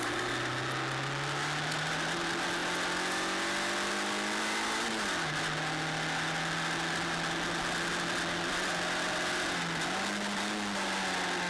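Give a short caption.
Formula LGB F4 race car's engine running under racing load, with wind rush on the car-mounted microphone.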